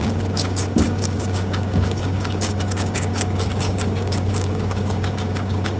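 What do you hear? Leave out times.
Two guinea pigs chewing watermelon: faint, irregular quick clicks and crunches of teeth on the rind, over a steady low hum.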